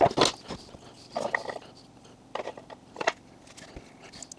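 Wooden board and 3D-printed plastic table legs being handled on a wooden workbench: three sharp knocks in the first half second, then a few softer taps, the last about three seconds in.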